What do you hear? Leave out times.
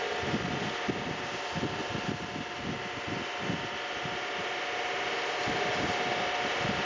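Motorboat engine running steadily under way, with wind buffeting the microphone in irregular low gusts.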